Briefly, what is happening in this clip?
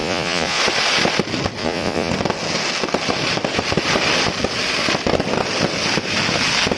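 Fireworks display: a dense, unbroken run of bangs, pops and crackling from bursting shells and firecrackers over a steady hiss of sparks.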